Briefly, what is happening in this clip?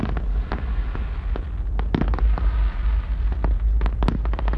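Aerial fireworks display.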